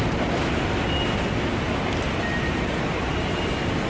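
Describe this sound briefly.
Steady ambient noise of a large railway station hall, with no single event standing out.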